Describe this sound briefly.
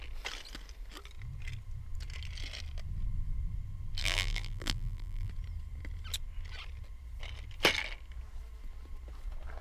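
Bursts of crinkly rustling as camping gear is handled, over a steady low wind rumble on the microphone.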